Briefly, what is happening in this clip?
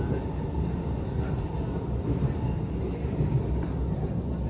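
Alstom Movia R151 metro train heard from inside the car while running between stations: a steady low rumble of wheels on rail with a steady high whine above it, and a few brief clicks.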